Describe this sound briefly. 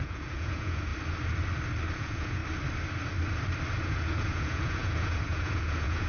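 Motorcycle running at a steady cruise, heard from on board: a low, even engine drone under wind and road noise, with no change in pace.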